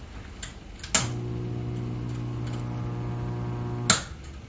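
A sharp click, then a steady low electrical hum for about three seconds, cut off by another click, like a small mains-powered device switching on and off.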